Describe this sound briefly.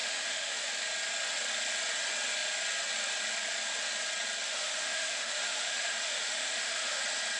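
Milling machine running, its large cutter machining a metal plate: a steady, loud whirring cut with a constant high tone, starting suddenly.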